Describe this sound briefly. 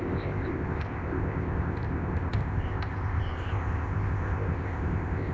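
Steady low outdoor background rumble.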